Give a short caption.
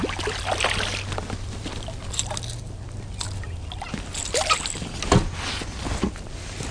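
A hooked largemouth bass splashing and thrashing in shallow water at the surface as it is reeled in to the bank, in irregular short splashes.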